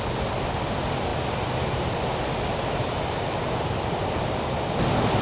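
Wind rushing steadily through trees and leaves, picking up a little near the end.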